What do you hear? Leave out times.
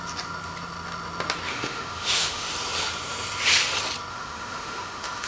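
Paper inner sleeve being handled with light ticks and rustles.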